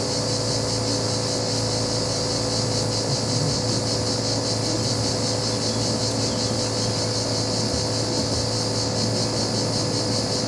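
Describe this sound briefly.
Steady background noise with no speech.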